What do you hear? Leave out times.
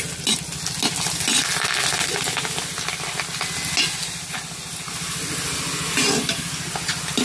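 Besan badi (pakoda strips) frying in oil in a metal kadhai, a metal slotted spoon clinking and scraping against the pan as they are turned and lifted out.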